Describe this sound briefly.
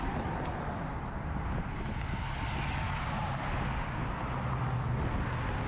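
Road traffic passing close by on a highway.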